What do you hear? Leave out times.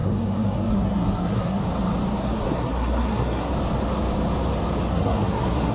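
Motorcycle engine running at a steady cruise, heard from the handlebars with a constant rush of wind and road noise.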